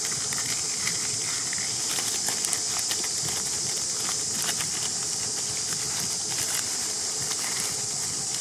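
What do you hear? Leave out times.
A steady, high-pitched insect drone with no break, over scattered crackles of dry leaves rustled by a baby macaque moving in the leaf litter.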